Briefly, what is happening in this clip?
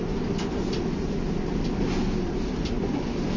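Diesel locomotive running, heard from inside its cab: a steady engine and running rumble with wheels clicking over the rail joints.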